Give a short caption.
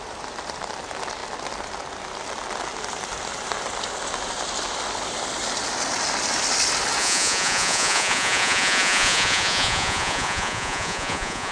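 Light rain falling on wet asphalt and parked cars.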